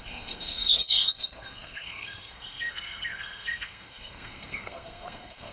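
Birds chirping: a burst of high, quick chirps about half a second in, then fainter scattered chirps.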